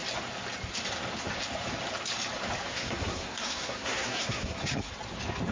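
Wind buffeting the microphone over a steady rush of wind and water, with scattered small ticks; the low rumble of the gusts comes and goes.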